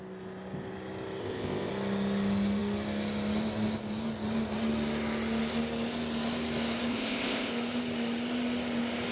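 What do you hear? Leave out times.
Diesel pickup truck engine held at high revs under full load as it pulls a weight-transfer sled down a pulling track, running steady with its pitch creeping slightly upward.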